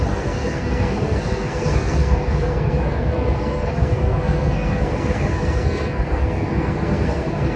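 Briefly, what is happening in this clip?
Wind from a dust devil rushing and buffeting the phone's microphone as a steady low rumble, over a faint steady machine hum.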